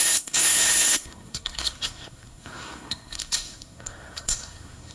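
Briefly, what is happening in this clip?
Cordless power ratchet spinning out the rocker arm bolts on a Ford 351 Windsor cylinder head.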